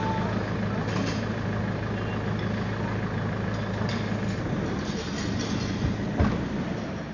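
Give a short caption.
Steady low hum of an idling engine under outdoor background noise.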